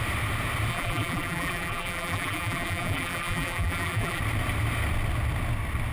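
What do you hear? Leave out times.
Wind buffeting the car-mounted camera's microphone, over the steady hiss of tyres throwing spray off a flooded track, with the Nissan 370Z's V6 running underneath.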